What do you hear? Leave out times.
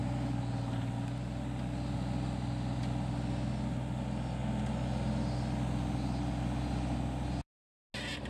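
Mini excavator's diesel engine running steadily while the machine works its bucket and clamp attachment in rubble.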